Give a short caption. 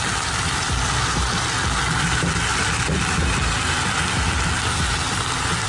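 Neck bones searing in hot oil in an enameled cast-iron pot: a steady sizzle.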